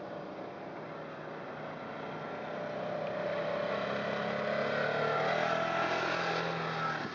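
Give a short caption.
Off-road vehicles driving past on a dirt road over a steady engine hum.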